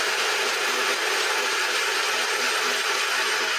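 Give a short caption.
Electric countertop blender running at speed, chopping apple, ginger, lemon and cloves with no liquid added.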